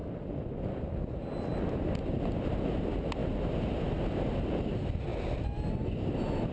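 Wind buffeting a helmet camera's microphone as a paraglider takes off and picks up airspeed, growing louder about half a second in. Faint short beeps, as from a flight variometer, start near the end.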